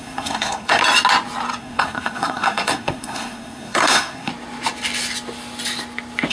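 A few short knocks and clatters of small craft supplies being handled and set down on a work mat, the loudest about one and four seconds in, over a faint steady hum.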